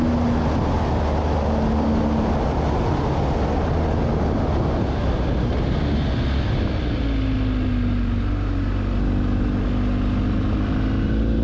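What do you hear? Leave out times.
Engine of a road vehicle under way, its pitch climbing and dropping back several times as it accelerates and eases off.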